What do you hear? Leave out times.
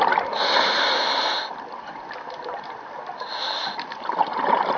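Scuba diver breathing through a regulator underwater.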